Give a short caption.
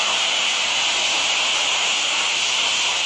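High-pressure water jet from a car-wash spray lance hissing steadily as it blasts a small rotary tiller clean.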